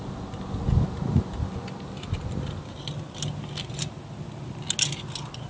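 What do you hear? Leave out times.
Metal climbing gear clinking and jingling: carabiners and other trad protection knocking together as a follower unclips and cleans gear from a crack and racks it on the harness. The clinks come faint and scattered, in short clusters with a few single sharp clicks.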